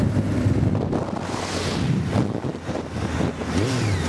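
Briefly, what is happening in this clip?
Motorcycle engine running at a steady cruise, heard from on board over rushing road and wind noise.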